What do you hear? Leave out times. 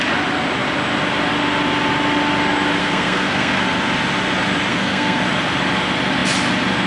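Machinery of an HDPE pipe extrusion line running.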